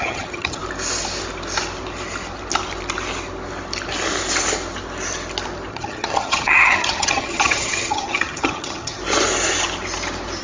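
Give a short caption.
Sipping and slurping of broth from instant noodle cups, with light handling noises on the cups.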